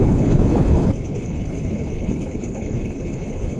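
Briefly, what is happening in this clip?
Steady low rumbling ambience with a thin, high-pitched hum above it.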